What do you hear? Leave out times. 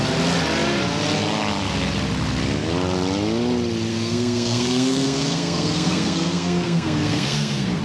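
Several stock-car engines racing around a dirt track, loud and overlapping, their pitch rising and falling again and again as the cars rev, lift and pass.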